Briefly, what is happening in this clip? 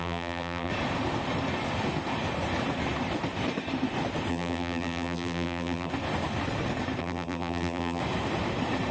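Two Indian Railways express trains running side by side at speed on parallel tracks, heard through an open coach window: a loud, steady rumble and clatter of wheels on rails.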